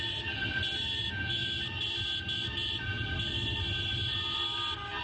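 Car horns sounding in overlapping, held blasts that start and stop, over the low rumble of a slow-moving motorcade and street noise.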